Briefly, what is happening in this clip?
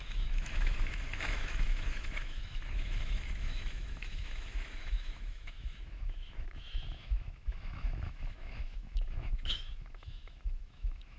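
Skis hissing and scraping over packed snow, with wind rumble on the microphone.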